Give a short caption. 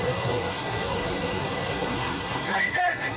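A steady hum and hiss with a faint constant tone running under it.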